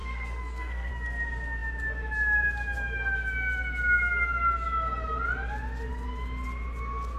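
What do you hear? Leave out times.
Emergency vehicle siren wailing.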